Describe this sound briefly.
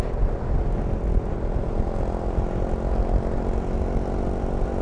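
Suzuki V-Strom's V-twin engine running steadily at cruising speed, mixed with loud wind rush on the microphone.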